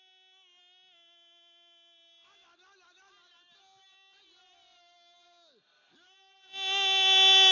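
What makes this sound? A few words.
voices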